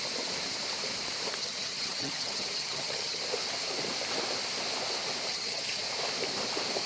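A shallow river running steadily, with a herd of goats wading through it and splashing, heard as scattered short splashes over the even rush of the water.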